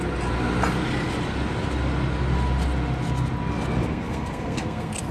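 Steady low rumble of vehicle traffic, with a few faint clicks.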